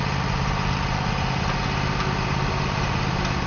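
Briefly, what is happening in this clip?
Wood-Mizer LT35 HD portable bandsaw sawmill's engine idling steadily.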